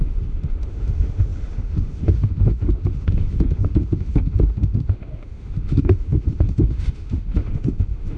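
Commencal Meta Power SX electric mountain bike riding fast over a dirt forest trail: tyres rumbling on the ground, with frequent clicks and rattles from the bike and wind buffeting the microphone.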